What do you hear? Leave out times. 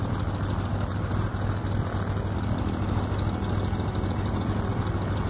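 An engine running steadily at idle: a constant low drone with rapid, even firing pulses and no change in speed.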